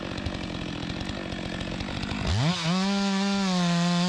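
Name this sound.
chainsaw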